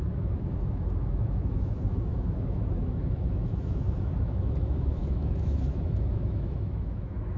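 A car driving at highway speed, heard from inside the cabin: a steady low rumble of road and engine noise.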